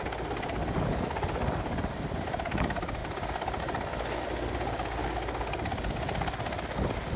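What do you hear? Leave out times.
Mi-8 helicopter hovering low overhead with a load on a long sling line, its main rotor and twin turboshaft engines running loud and steady.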